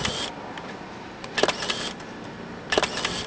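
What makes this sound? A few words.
camera shutter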